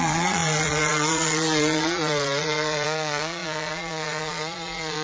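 Enduro dirt bike's single-cylinder engine held at high revs as the rear wheel spins in soft sand on a steep climb, its pitch wavering up and down from about one and a half seconds in as the throttle and grip change.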